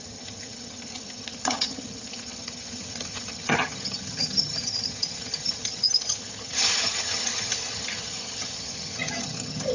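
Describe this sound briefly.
Chicken and bell peppers sizzling in a stainless steel skillet as a metal slotted spatula stirs and scrapes them, with frequent sharp clicks of the spatula against the pan.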